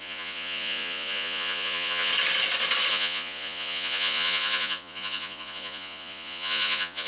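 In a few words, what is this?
wood lathe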